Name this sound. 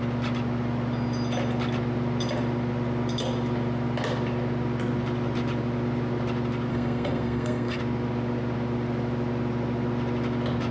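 metal parts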